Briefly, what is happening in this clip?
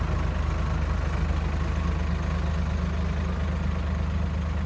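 Freightliner FL70's 5.9 Cummins inline-six diesel idling steadily.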